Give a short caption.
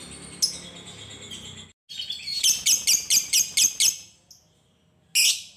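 Fischer's lovebird calling.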